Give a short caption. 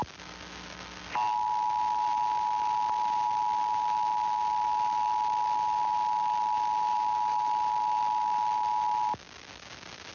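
Emergency Alert System test received over FM radio.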